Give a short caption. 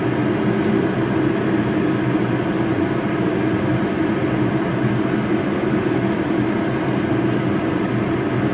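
Steady, unchanging hum of a motor-driven fan, with several fixed tones in it.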